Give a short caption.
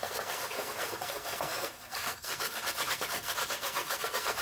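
Shaving brush working shaving-soap lather over a stubbled face: continuous rubbing and swishing of the bristles through the lather.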